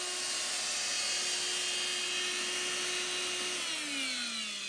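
Wet/dry shop vacuum motor running with a steady whine while pulling suction on a sealed tractor hydraulic tank. About four seconds in it is switched off, and the whine falls in pitch as the motor spins down.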